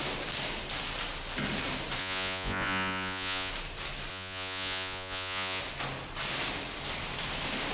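Clear plastic wrapping crinkling and rustling as a boxed circular saw is handled and lifted out of a cardboard box, with a knock about three seconds in.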